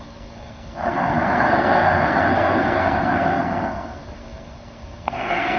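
A woman breathing deeply and audibly: one long breath starting about a second in and lasting some three seconds, then another beginning near the end.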